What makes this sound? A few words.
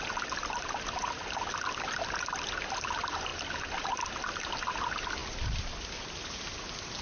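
rain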